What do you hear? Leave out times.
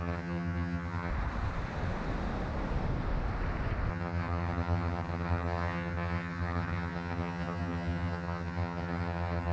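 Sea waves breaking and foaming over a rocky shoreline: a continuous wash of surf that swells each time a wave comes in.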